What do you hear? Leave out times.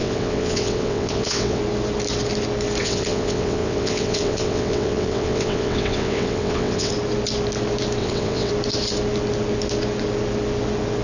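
Paper rustling with scattered small taps and clicks as a rolled paper cartridge tube is handled and shaped by hand, over a steady low hum.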